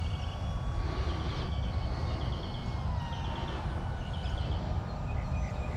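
Thin, distant whine of the mini flying wing's electric motor and propeller, its pitch drifting down about three seconds in, under a steady low rumble. A bird repeats quick runs of short high chirps about once a second.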